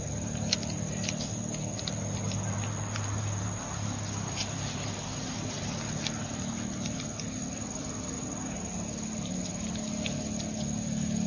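Insects shrilling in one steady high-pitched drone, over a low steady hum, with a few faint clicks.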